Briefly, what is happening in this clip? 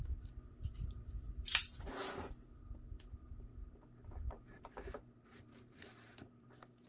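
Cardboard shipping box being handled and shifted on a table: rustling and scraping of cardboard with scattered sharp clicks and knocks.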